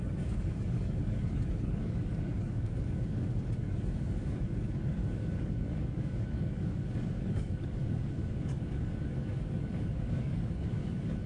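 Airliner cabin over the wing during the takeoff roll: the steady, loud, deep rumble of the jet engines at takeoff power. A faint high tone joins in about five and a half seconds in.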